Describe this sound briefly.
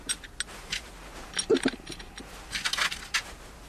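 Metal clicks and knocks from hand tools and engine parts being handled.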